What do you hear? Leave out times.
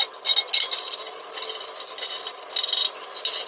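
Irregular light clicks, taps and knocks of a steel cabinet frame and its castor wheels being handled, turned over and fitted with a top panel.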